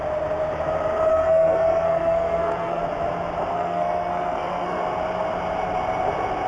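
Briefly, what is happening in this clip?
Hamburg U-Bahn DT3-E train running on its tracks, heard from inside the car: a steady rumble of wheels on rail with a low hum.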